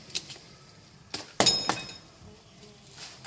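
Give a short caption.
Hand tools and small metal parts clicking, clinking and knocking during work at the crankshaft end of a TDI diesel engine.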